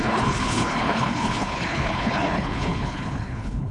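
Tram running past in city traffic: a steady rushing rumble with a faint hum. The hiss falls away just before the end.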